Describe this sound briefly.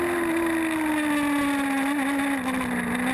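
Formula Student race car's engine heard onboard: running at low revs.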